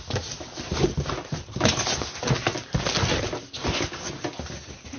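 Cardboard shipping box being opened by hand and its foam packing sheet handled: irregular rustling and scraping of cardboard with a few light knocks.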